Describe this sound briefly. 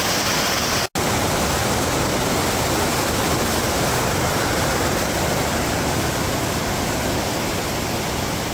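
Mountain creek rushing and cascading over boulders, a steady loud rush of water.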